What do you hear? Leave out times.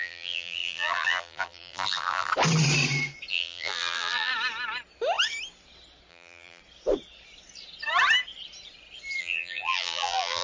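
Chirping, whistling birdsong in short bursts with gaps, the calls quickly gliding and warbling in pitch.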